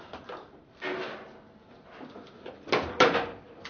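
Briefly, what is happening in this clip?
Foosball table in play: irregular sharp knocks and bangs as the ball is struck by the rod figures and hits the table walls, with rods banging against their stops. During the rally a goal is scored.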